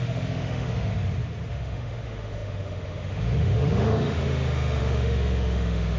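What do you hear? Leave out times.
2018 Chevrolet Silverado 1500's V8 idling, heard from the open engine bay on its stock intake.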